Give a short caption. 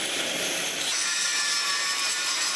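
Hydraulic forging press running, its motor and pump giving a steady hum with many sharp clicks as the hot billet is pressed.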